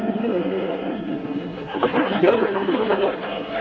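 Studio audience laughter from a sitcom laugh track, coming in two swells: the first eases off a little under two seconds in, and a second rises just after.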